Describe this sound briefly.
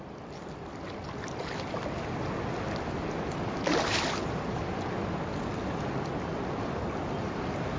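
Steady rush of fast spillway tailwater.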